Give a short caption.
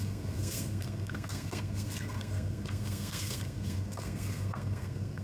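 Plastic shrink wrap being torn and peeled off a CD jewel case: crinkling rustles and scattered clicks.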